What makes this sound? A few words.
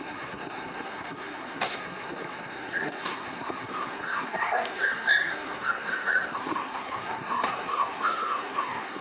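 puppy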